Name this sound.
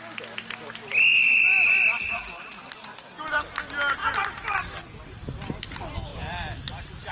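referee whistle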